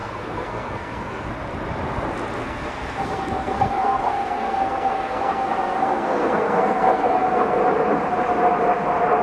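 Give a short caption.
A formation of Kawasaki T-4 jets flying past with their turbofan engines running, the roar growing steadily louder.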